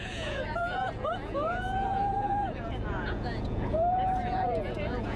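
Young women's voices inside a moving coach bus: chatter with two long, high held vocal notes, over the bus's steady low rumble.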